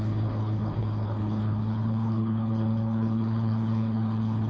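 Jet ski engine running at a steady pitch as the craft cruises, with a constant rush of wind and water.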